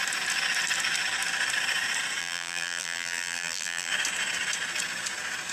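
Model steam locomotive running slowly on the layout track: a steady hiss with scattered light clicks.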